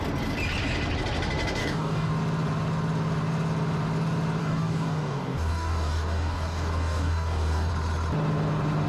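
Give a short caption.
Farm tractor engine running steadily under load.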